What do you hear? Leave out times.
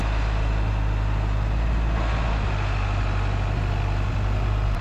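Motor vehicle engine running steadily with a deep hum.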